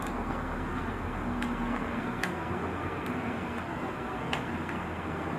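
Light, irregular clicks, about five of them, as a plastic hook picks and loops rubber bands over the pegs of a plastic bracelet loom, over a low steady hum.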